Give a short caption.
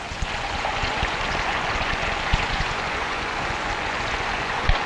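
Steady trickle of running water.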